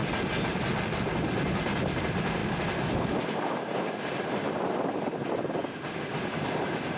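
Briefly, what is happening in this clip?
Long freight train of open wagons on a broad-gauge line rolling past, a steady rumble with a clatter of wheels over the rail joints.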